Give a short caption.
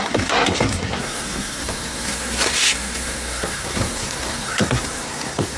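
An engine running steadily with a low drone, under scattered sharp clicks and knocks of equipment being handled.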